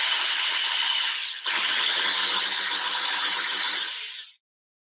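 Electric mini food processor running in two pulses, chopping fresh herbs and garlic for a dressing. A steady motor whir breaks off briefly about one and a half seconds in, then runs again and stops about four and a half seconds in, followed by a short click near the end.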